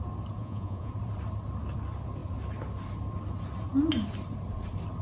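Steady low hum of room tone, with small utensil sounds from eating soup. About three and a half seconds in, a metal utensil clinks sharply against a ceramic soup bowl, together with a brief hummed voice sound.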